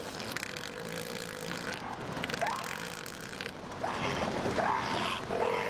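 Northern elephant seals calling: a female pinned under a mating bull gives several harsh, throaty calls, the strongest in the second half, as she protests his mounting.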